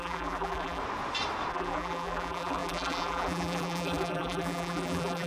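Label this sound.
ambient noise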